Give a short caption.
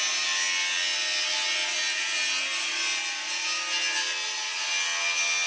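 Handheld electric cutter of the angle-grinder type running and cutting, with a whine that wavers as the disc works. It goes in two runs.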